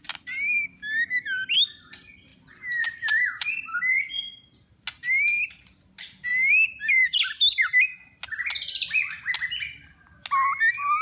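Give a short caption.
White-rumped shama singing vigorously (gacor): a long, varied run of clear repeated whistles, fast trills and sharp clicking notes.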